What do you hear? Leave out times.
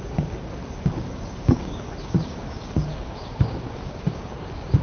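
A steady high-pitched insect chorus of crickets or katydids.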